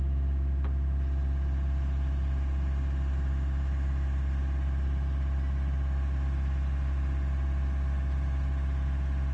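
The engine of a construction machine running steadily at an even speed, with one short click about half a second in.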